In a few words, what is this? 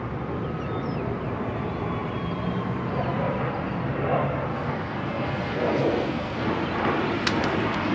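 ambient noise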